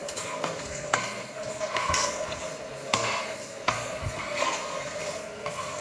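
Metal spoon stirring rice porridge in a stainless steel pot, with repeated scrapes and knocks against the pot, over a steady hum.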